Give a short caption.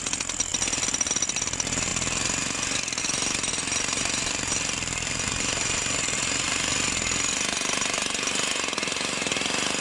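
Milwaukee M18 Fuel cordless rotary hammer in chisel mode, hammering continuously into a thick, hard old concrete foundation reinforced with steel mesh, breaking it out.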